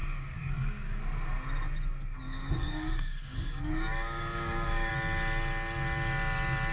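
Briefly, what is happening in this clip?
BMW E36 drift car's engine heard from inside the cabin, revving up and down through a series of drifts with tyres squealing and skidding.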